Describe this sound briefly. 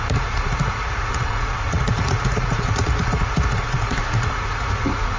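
Typing on a computer keyboard: a run of quiet key clicks.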